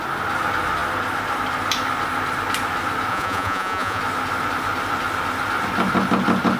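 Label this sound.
lathe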